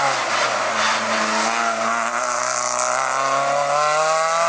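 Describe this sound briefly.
Renault Clio rally cars driven hard up a hillclimb stage.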